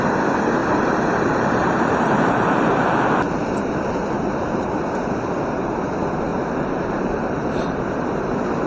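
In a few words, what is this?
weir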